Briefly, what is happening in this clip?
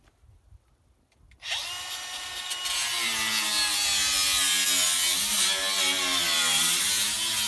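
Angle (disc) grinder cutting through the rusted sheet metal of an old truck cab's dash, in two long cuts with a short pause between them. Its whine sags and recovers as the disc bites and eases off.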